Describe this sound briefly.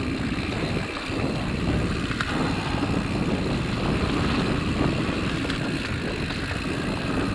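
Mountain bike riding over a dirt trail: a continuous rumble of tyres and wind on the microphone, with scattered rattles.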